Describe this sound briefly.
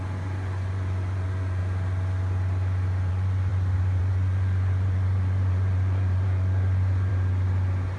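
Engine of heavy machinery running with a steady low drone.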